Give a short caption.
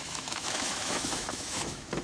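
Groceries being loaded into the back of a pickup truck: plastic grocery bags rustling, a gallon jug and other items knocking and clattering.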